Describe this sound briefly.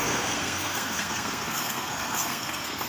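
Karakoram Express passenger train passing at high speed behind an HGMU-30 diesel-electric locomotive. The locomotive's engine is heard first.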